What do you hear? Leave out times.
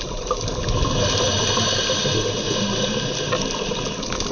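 Scuba regulator breathing underwater: slow breaths in which each inhalation is a high hiss and each exhalation a low bubbling rumble of released air, with three exhalations and two inhalations spread across the stretch.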